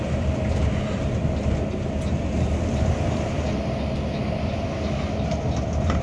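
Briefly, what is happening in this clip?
Intercity bus running on the highway, heard from inside the cabin: a steady engine and road drone with a whine that rises slowly in pitch as it goes.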